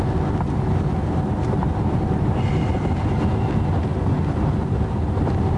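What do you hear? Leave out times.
Toyota Corolla sedan on the road: steady engine and tyre rumble.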